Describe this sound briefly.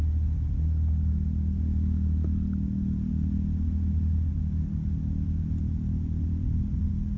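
Steady low engine rumble, like a motor vehicle idling, holding an even hum throughout.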